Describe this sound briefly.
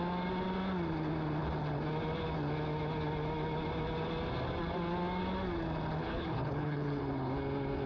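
Racing kart's single-cylinder engine at race pace.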